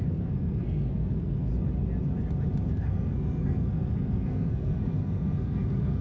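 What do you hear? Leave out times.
Steady, loud engine and airflow noise of a jet airliner in flight, heard from inside the cabin, with faint steady whining tones over the low rumble.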